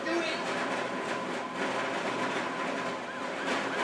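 A dense, steady din with indistinct voices in it; about three and a half seconds in, an emergency siren starts wailing in quick rising and falling sweeps.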